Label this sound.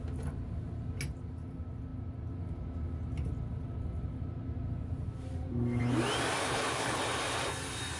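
sink faucet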